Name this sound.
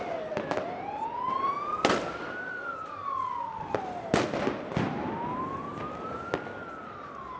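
fireworks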